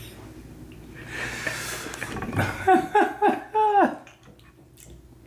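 High-pitched laughter: a breathy, wheezing stretch, then four short squealing laughs, each falling in pitch, the last one longest.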